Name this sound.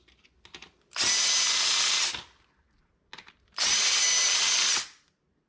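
cordless drill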